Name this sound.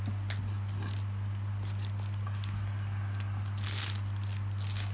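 paper wrapping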